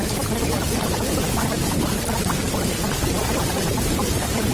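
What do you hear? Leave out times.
Steady water-sound ambience: an even wash of rain-like noise with scattered small drip-like ticks.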